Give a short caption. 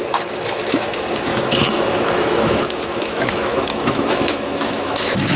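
Irregular clicks, clatter and rustling of small plastic toys and packaging being handled and sorted.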